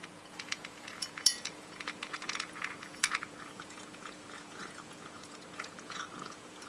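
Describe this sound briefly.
A cat eating from a stainless steel bowl.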